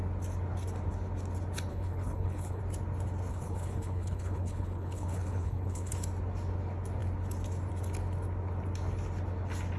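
Paper being handled, folded and pressed by hand: light rustles and small crackles at irregular moments, over a steady low hum.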